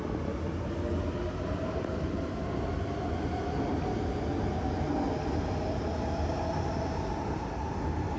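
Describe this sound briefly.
Kawasaki C151B MRT train running through the platform without stopping.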